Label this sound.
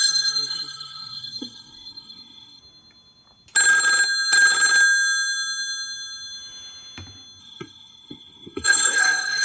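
telephone bell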